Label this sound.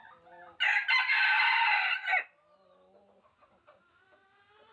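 junglefowl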